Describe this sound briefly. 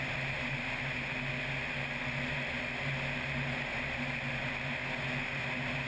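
Floatplane's piston engine and propeller running at high power in a climb just after lifting off the river, with wind rushing past the wing-mounted camera.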